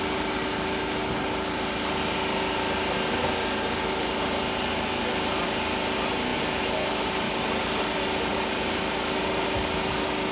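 A small engine running steadily at an unchanging pitch.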